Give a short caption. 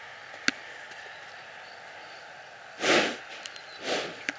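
Pony nosing right at the camera.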